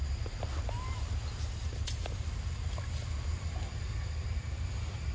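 Outdoor ambience: a steady low rumble with a few faint sharp clicks, and one short rising-then-falling whistled call about a second in.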